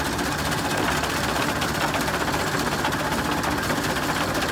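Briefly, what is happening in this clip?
Mobile soil screening plant running steadily under load: a diesel engine, a rubber conveyor belt and a screen deck, with soil and stones tumbling onto the grid as an excavator bucket tips a load in.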